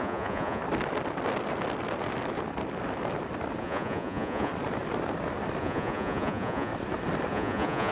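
Strong wind buffeting the microphone: a steady, gusting rush that covers everything else.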